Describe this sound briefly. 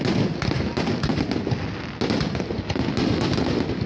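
Aerial fireworks bursting overhead in a dense, unbroken barrage of many sharp bangs and crackles.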